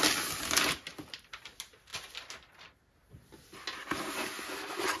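Thin plastic sleeve around a rolled canvas crinkling and rustling as it is handled, for about a second, then a quiet pause with a few faint ticks, and the rustling starts again about three and a half seconds in.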